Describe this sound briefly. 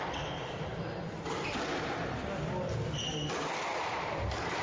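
Squash rally.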